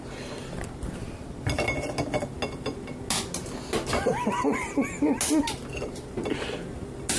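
Sharp, hard knocks and clacks on hard surfaces: lighter clicks about one and a half seconds in, then three loud knocks roughly two seconds apart, with a voice heard briefly between the first two.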